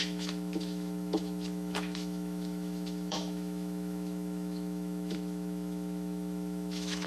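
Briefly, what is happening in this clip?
Steady electrical mains hum under faint handling of construction paper and a glue stick being rubbed on it: a scatter of light taps and a couple of soft paper rustles.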